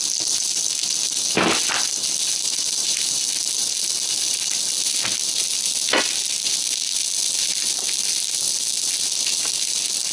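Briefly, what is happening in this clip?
Oil-coated venison loin sizzling steadily as it sears in a hot frying pan, the hiss growing somewhat louder later on. A few sharp clicks stand out over it.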